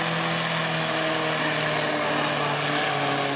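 Pulling tractor's diesel engine running flat out as it drags the weight-transfer sled, its pitch slowly falling as the engine is pulled down under the growing load.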